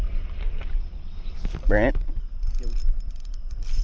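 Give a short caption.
Indistinct voices in several short stretches over a steady low rumble.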